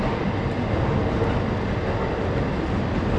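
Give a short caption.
A train running past on the tracks: a steady rumble of wheels on rail.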